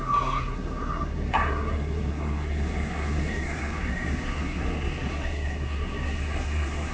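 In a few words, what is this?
construction machine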